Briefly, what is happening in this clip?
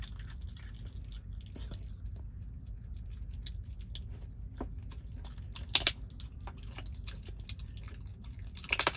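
Red fox chewing a raw chicken leg.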